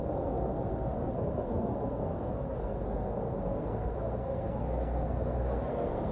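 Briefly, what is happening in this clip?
Steady wind and road noise from riding a bicycle in city traffic, with buses and cars running alongside.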